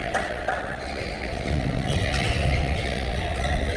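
Sports hall ambience during a badminton match: a few sharp knocks in quick succession in the first second, then a steady low rumble of the hall with faint voices.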